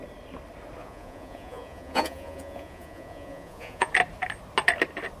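Tableware clinking and knocking: one sharp clink a little over one and a half seconds in, then a quick run of about eight clinks over a second, starting about three and a half seconds in, some with a brief high ring.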